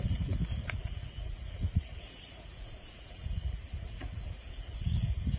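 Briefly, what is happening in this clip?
A steady high hiss.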